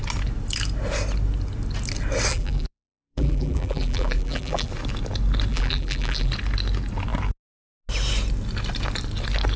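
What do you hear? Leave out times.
Close-miked chewing of soft pasta, lasagna and creamy fettuccine: wet, irregular mouth clicks and squelches with a steady low hum underneath.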